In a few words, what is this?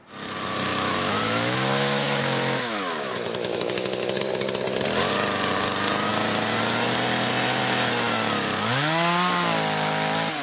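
chainsaw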